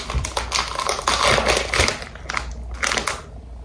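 Clear plastic packaging around a wax melt crinkling and crackling as it is handled, a run of small irregular crackles that dies away near the end.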